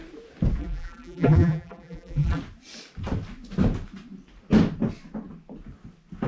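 Footsteps on old wooden floorboards, hollow knocks about one step a second, as someone walks off a plank porch and into a small room of a log farmhouse.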